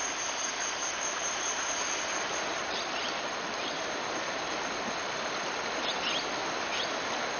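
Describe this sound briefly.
Tropical rainforest ambience.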